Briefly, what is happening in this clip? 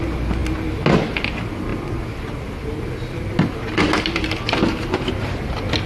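Small plastic wire-harness connector being worked loose from a TV main board by hand.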